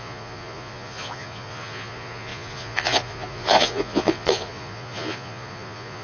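A quick run of sharp clicks and knocks, about eight in a second and a half, starting a little past two and a half seconds in, over a faint steady background.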